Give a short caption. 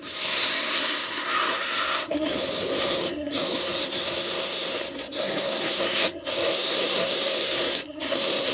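Gouge cutting a spinning wooden blank on a wood lathe.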